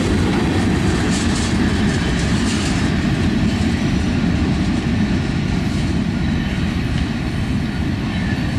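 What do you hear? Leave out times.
Freight cars (covered hoppers and tank cars) rolling past on steel wheels.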